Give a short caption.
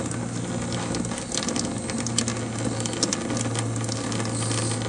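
Steady low electrical hum with a faint crackling hiss over it.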